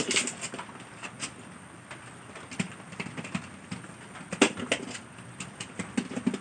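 Two white bowls held rim to rim and shaken by hand, with a tomato and a razor blade inside knocking about, giving irregular light clicks and knocks. The shaking is meant to slice the tomato on the blade.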